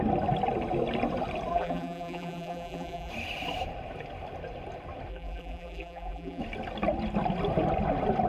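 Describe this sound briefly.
Scuba breathing heard underwater.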